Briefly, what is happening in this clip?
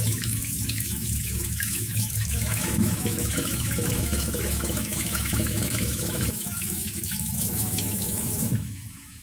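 Kitchen tap running into a stainless steel sink, the water splashing over hands rinsing a piece of fish under the stream.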